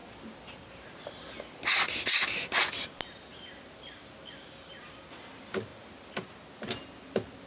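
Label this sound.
brush and flask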